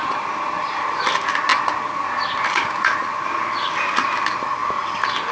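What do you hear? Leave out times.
Kitchen knife tapping against a stainless steel plate while green chillies are sliced on it.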